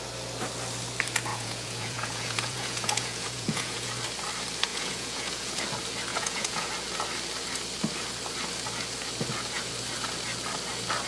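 A butter-and-flour roux sizzling in a skillet while a spatula stirs and scrapes through it, with many small crackles and ticks over a steady hiss; the flour is just starting to cook into the butter. A faint low hum stops about four seconds in.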